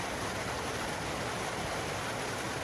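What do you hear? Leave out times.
A mountain brook running high with plenty of water: a steady, even rush of water.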